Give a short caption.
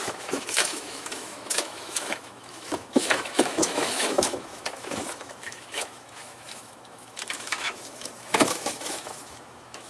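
Large cardboard shipping box being handled and pulled open.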